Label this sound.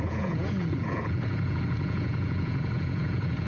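motorcycle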